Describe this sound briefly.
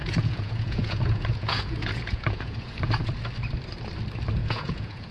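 Bicycles being wheeled by hand over brick paving: irregular clicks and rattles over a low steady rumble.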